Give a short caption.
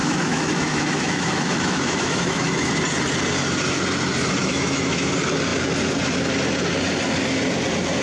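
Komatsu D85E-SS crawler bulldozer working: its diesel engine running steadily with the steel tracks clattering as it pushes broken rock.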